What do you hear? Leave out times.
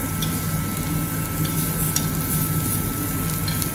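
Marinated meat sizzling on a wire grill over a charcoal burner, with brief louder spits of hiss now and then, over a steady low hum.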